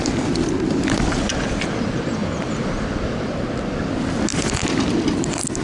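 Footsteps in rubber boots on wet, muddy grass, with dry grass and clothing rustling and scattered crackles, a cluster of them about four and a half seconds in, over a steady low rumble of wind on the microphone.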